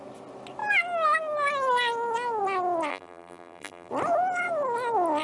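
Kitten giving two long, drawn-out meowing calls while it eats from its food bowl. The first falls steadily in pitch over about two seconds; the second rises, then falls with a wavering pitch.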